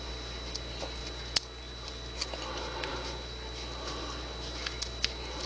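Hook pick working the pin stack of an old Squire pin-tumbler padlock under tension: scattered faint metallic ticks and clicks, with one sharper click a little under one and a half seconds in.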